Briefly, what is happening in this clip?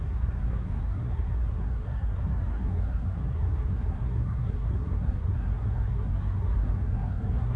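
Wind buffeting the microphone, making a loud, steady low rumble.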